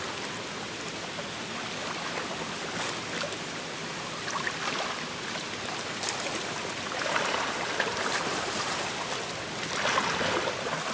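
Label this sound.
wind and water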